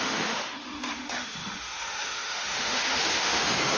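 Small sea waves breaking and washing up a sandy beach, swelling to their loudest near the end. A single sharp click about a second in.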